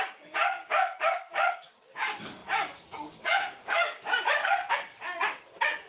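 A dog barking over and over, about three barks a second, with a short break about two seconds in.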